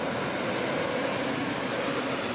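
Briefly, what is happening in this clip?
SNCF TGV Duplex double-deck high-speed train passing close by, a steady rolling noise of wheels on rails.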